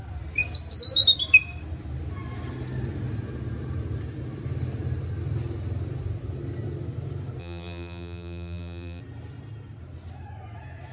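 Baby monkey giving a quick run of high-pitched squeals about half a second in, over a steady low rumble that fades toward the end.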